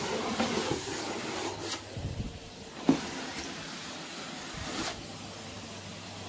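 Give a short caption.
Numatic Henry vacuum cleaner running: a steady rushing hiss over a low hum, broken by frequent sharp clicks and knocks as the nozzle works the wooden floor and picks up bits of debris.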